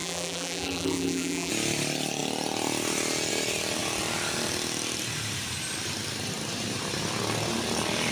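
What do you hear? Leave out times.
Road traffic passing close by.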